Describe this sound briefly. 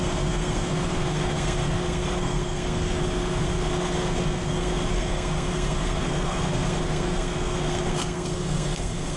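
Running HVAC equipment: a loud, steady mechanical hum with one constant tone over it, unchanging while a thermocouple reading settles.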